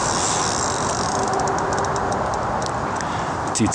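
Steady outdoor background noise with a run of faint, short, high ticks starting about one and a half seconds in.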